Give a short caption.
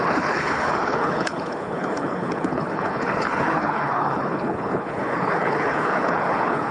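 Road traffic going by.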